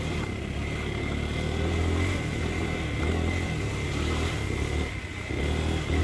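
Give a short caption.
Dirt bike engine running while being ridden, its pitch and loudness rising and falling as the throttle is opened and closed.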